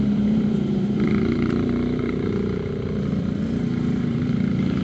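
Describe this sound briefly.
Quad bike (ATV) engine running at steady throttle on a woodland trail, its pitch dipping briefly a couple of times as the throttle eases.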